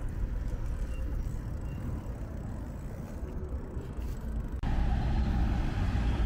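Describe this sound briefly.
Street ambience with road traffic going by, mostly a low rumble of cars.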